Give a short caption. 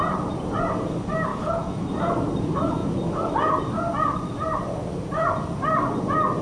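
Rabbit-hunting dogs baying on a rabbit's track.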